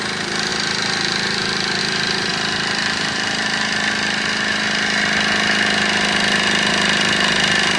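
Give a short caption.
Wilesco D18 model steam engine.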